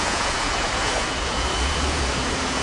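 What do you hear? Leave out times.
A steady, even hiss with no speech.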